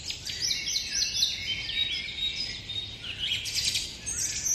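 Many birds chirping and twittering in a dense, overlapping chatter of short high calls.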